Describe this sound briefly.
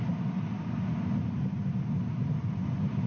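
A steady low rumble with slow swells in level and no distinct events.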